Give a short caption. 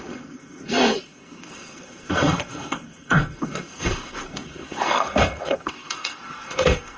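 Irregular knocks, taps and clatter of hard objects being handled and set down in a small room.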